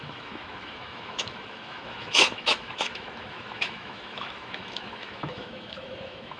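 A person eating with the hands: wet chewing and lip smacks, a handful of short sharp clicks, the loudest a little under two and a half seconds in, over a steady faint hiss.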